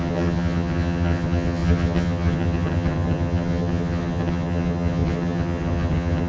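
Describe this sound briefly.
A freight train of empty steel hopper cars rolling across a steel girder railroad bridge overhead.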